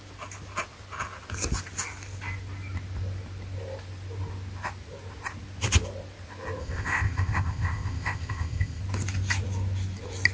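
Craft knife blade scratching and ticking faintly as it cuts through masking tape on a painted board, with one sharper click about six seconds in. A low steady hum runs underneath.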